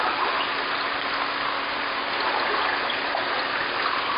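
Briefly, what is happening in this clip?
Aquarium water trickling steadily, with a faint steady hum and scattered small drips and plinks.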